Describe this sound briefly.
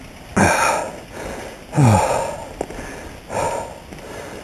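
A mountain biker breathing hard while riding.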